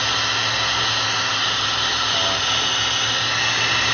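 Old Wagner heat gun running steadily: a constant rush of blown hot air with a low motor hum, softening layers of old paint on a wooden window sash.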